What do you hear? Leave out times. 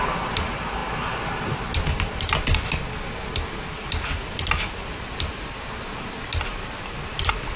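Computer mouse buttons and keyboard keys clicking irregularly and faintly during 3D-modelling work, with pauses between the clicks.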